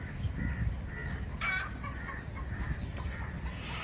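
Chickens clucking: a run of short, soft calls with one sharper, brief squawk a little under halfway through, over a steady low rumble.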